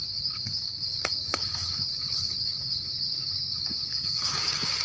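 Steady high-pitched insect chorus droning without a break. A few light clicks, and a soft rustle near the end, come from a mushroom being plucked out of the dry leaf litter.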